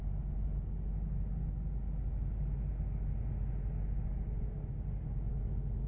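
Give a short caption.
Heavy truck's diesel engine and tyres heard from inside the cab while driving on a wet highway: a loud, steady low rumble and drone with no change through the stretch.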